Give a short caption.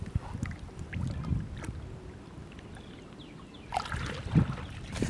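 Water splashing and sloshing in irregular bursts as hands pull a fishing net through shallow floodwater and pick fish from it.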